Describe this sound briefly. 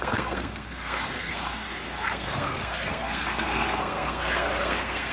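Radio-controlled off-road buggies running on a dirt track, a steady mix of motor and tyre noise.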